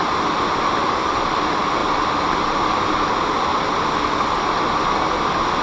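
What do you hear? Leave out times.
Steady cabin noise inside a car, picked up by a windshield dash cam's built-in microphone.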